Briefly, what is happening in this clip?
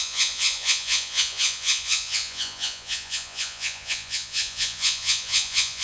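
Black woodpecker nestlings begging from the nest hole.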